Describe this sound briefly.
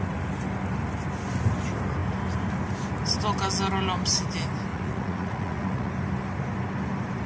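Steady road and engine noise inside a car's cabin at motorway speed: a low drone with tyre rumble.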